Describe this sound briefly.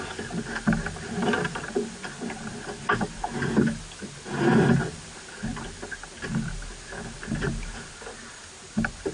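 Irregular knocks, rattles and splashy noise aboard a small drifting open boat, with no engine running.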